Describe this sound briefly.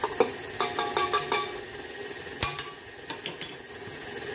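KitchenAid Artisan stand mixer running steadily, its beater turning cornstarch into creamed butter and sugar in the steel bowl.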